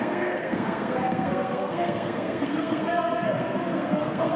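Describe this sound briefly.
A basketball being dribbled on an indoor hardwood court, with voices talking in the background.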